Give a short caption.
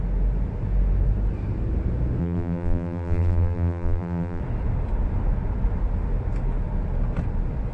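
Car driving, heard from inside the cabin.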